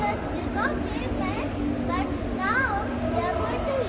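Children's voices talking and exclaiming, with pitch rising and falling, over a steady low hum.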